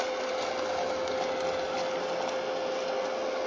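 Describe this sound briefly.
Mini desktop vacuum cleaner running steadily, an even whir with a constant pitched hum, as it sucks up small scraps of debris from a tabletop.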